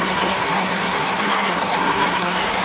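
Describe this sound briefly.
Electric drill running steadily with a constant motor hum and hiss, boring a hole in a piece of square steel stock.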